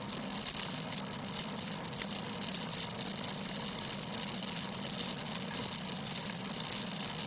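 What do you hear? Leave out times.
Steady wind and road noise of a bicycle ride, picked up by an action camera riding on the bike or rider: an unbroken rush with a low hum under it.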